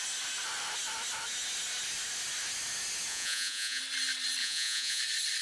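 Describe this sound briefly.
Rotary multi-tool with a conical milling burr grinding away the head of a handle pin in a cleaver's steel bolster.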